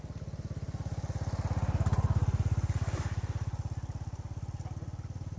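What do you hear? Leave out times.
A small engine running steadily with a fast, even pulse.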